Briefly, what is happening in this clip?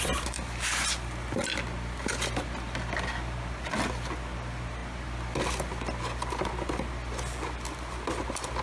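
Cardboard parts box being opened and a plastic packet of grease crinkling in the hand: irregular scrapes, clicks and crackles over a steady low hum.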